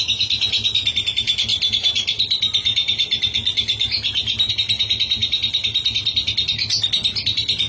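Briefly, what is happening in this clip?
A lovebird's ngekek: a long, fast, high-pitched chattering trill.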